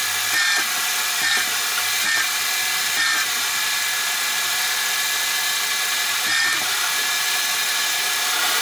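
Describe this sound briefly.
Twist drill in a milling machine cutting through a steel linear rail.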